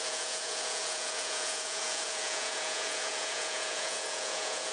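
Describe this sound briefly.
Hoover Telios Eco G bagged cylinder vacuum cleaner running at maximum suction, a steady whine over the rush of air, as its floor nozzle in hard-floor mode is passed back and forth over dry debris on a tiled floor.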